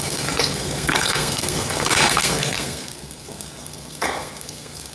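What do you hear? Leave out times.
Bakwan (vegetable fritter) batter being stirred and mixed in a bowl, the utensil clinking and knocking against the bowl now and then, over a steady kitchen hiss and hum.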